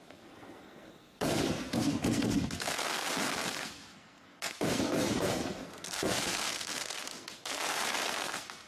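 TNT Fireworks "America's Best" 500-gram aerial cake firing in three volleys: about one and a half seconds in, near five seconds and near eight seconds. Each volley opens with a sudden bang and runs on for about two seconds as a dense run of pops and bangs.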